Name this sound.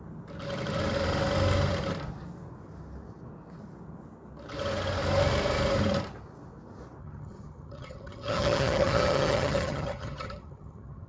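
sewing machine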